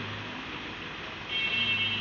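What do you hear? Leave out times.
Diesel engines of an excavator and a Tata dump truck running steadily.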